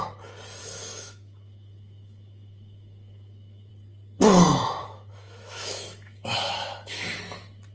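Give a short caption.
A man's loud, forceful straining exhalations, each falling in pitch.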